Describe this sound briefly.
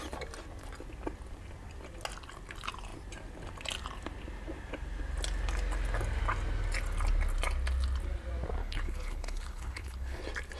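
Close-miked chewing and biting of steamed chicken momos, with many short wet mouth clicks.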